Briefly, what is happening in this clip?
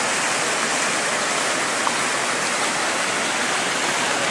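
Small fountain jets splashing into a pool, a steady rush of falling water.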